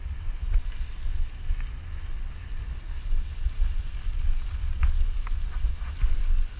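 Wind buffeting the microphone of a camera on a moving mountain bike, a gusty low rumble, over the steady hiss of knobby tyres rolling on a dry dirt trail. There are a few sharp ticks and rattles, clustered about five to six and a half seconds in.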